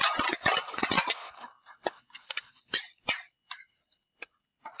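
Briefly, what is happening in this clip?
Scissors cutting through a thin plastic water bottle.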